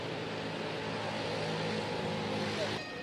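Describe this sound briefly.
Historic articulated city tram running close by, with a steady low hum from its equipment over street traffic noise.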